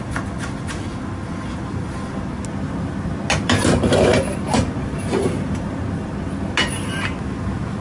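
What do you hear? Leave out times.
A kitchen knife slicing cucumber on a plastic cutting board, with a few light taps of the blade on the board.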